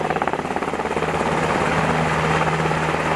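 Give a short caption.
UH-60 Black Hawk helicopter's main rotor beating rapidly over its engines while it hovers low and settles onto the ramp.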